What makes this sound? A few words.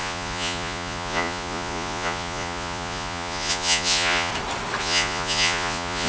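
dog chewing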